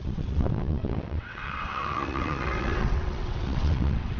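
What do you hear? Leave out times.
Wind rushing over a camera microphone carried on a spinning tower swing ride: a loud, gusty rush.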